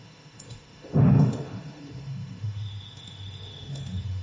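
Computer mouse clicking about five times, a few short sharp clicks spread over the few seconds. About a second in comes one brief, louder low sound.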